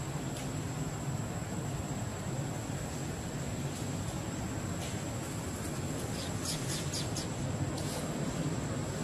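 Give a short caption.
Steady low mechanical rumble, like a running engine.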